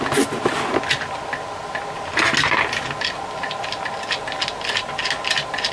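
Handling noise from a small plastic toy car chassis and its box: scattered light clicks and taps, with one louder clatter a little under two and a half seconds in, over a faint steady hum.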